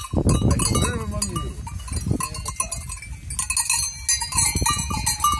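Bells on a flock of sheep clinking and ringing as the animals crowd close, with a sheep bleating with a wavering call about a second in, over a low rumble on the microphone.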